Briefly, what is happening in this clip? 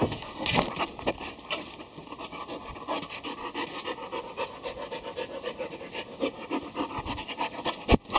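A 10-month-old Akita dog panting and scuffling as it playfully mouths at a person's hand, with scattered knocks, scrapes and the pattering of paws.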